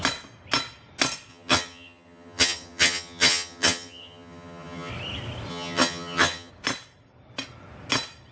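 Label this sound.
hammer on anvil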